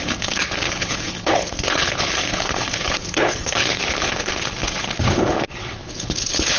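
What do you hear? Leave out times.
Hands squeezing and crushing crumbly reformed gym chalk mixed with glitter: a run of separate sharp crunches and crackles.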